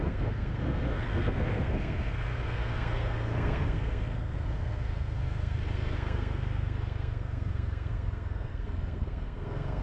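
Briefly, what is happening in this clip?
Riding a Honda PCX 150 scooter: a steady, deep wind rumble on the microphone over road and engine noise.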